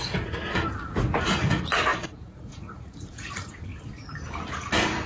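Water splashing and dripping in a plastic basin as a cleaning rag is dunked and wrung out by gloved hands, with a sharp click a little over one and a half seconds in.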